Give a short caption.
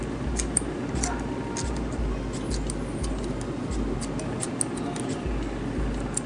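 Small nail scissors snipping through the edge of a bald cap: a run of quick, irregular little snips over a low background hum.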